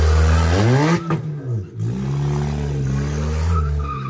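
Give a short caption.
Ford Fusion sedan's engine revving high and holding while the front wheels spin on wet, muddy concrete.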